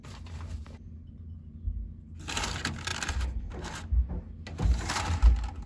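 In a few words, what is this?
toaster oven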